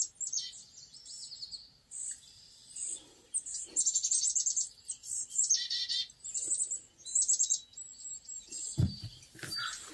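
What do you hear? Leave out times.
Small birds chirping and twittering in frequent short high bursts.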